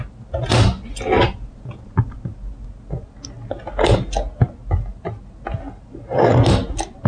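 Small scissors snipping through the tape seals on a cardboard box, with scattered clicks and rustles of the cardboard and louder scraping near the end as the flap is worked open.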